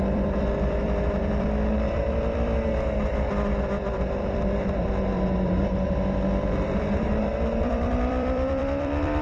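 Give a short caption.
Suzuki GSX-R 750's inline-four engine at high revs on track, heard onboard with wind noise.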